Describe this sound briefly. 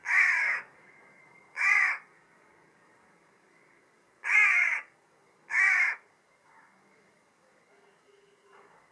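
Young crow cawing.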